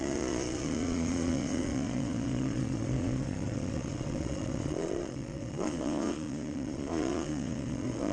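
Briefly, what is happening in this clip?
Dirt bike engine running under constantly changing throttle, its pitch rising and falling as the bike is ridden along the trail.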